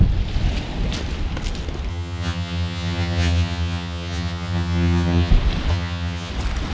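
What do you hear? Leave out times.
Wind buffeting the microphone on an open estuary shore.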